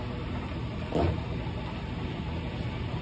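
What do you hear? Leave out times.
Vehicle engine running steadily at idle while vehicles are being moved around.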